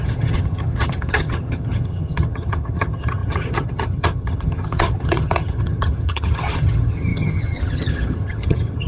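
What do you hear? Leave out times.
Hands handling a foam model plane: light rubbing and scraping of foam with scattered small clicks and taps, over a low steady hum.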